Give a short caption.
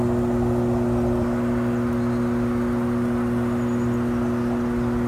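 Electric potter's wheel running during throwing.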